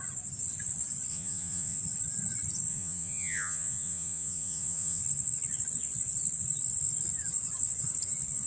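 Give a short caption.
Steady high-pitched drone of insects.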